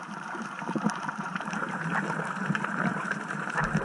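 Underwater ambience picked up by a camera in a housing: a steady hiss and rumble with scattered short clicks.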